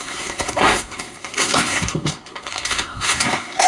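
Irregular light clicks and rustles of plastic toy moulds and packaging being handled on a tabletop while kinetic sand is tipped out and pressed, with one sharp plastic click near the end.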